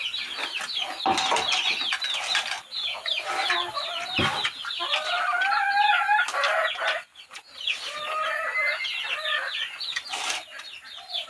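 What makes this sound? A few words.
chicken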